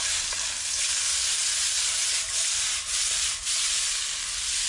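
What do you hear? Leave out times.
Green peppers and tofu skin frying in a wok over a wood fire while being stirred.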